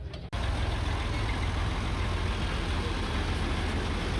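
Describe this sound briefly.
Massey Ferguson tractor's diesel engine running steadily with a low rumble.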